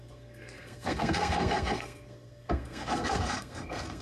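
Two spells of rough scraping and rubbing, each about a second long, from hands and utensils handling food at a kitchen counter.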